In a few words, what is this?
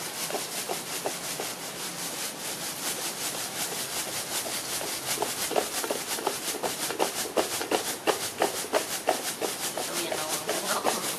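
monkey chewing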